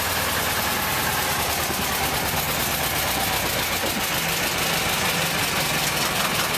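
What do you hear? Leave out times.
Small narrow-gauge diesel locomotive engine idling steadily.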